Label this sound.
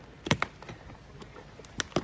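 floor jack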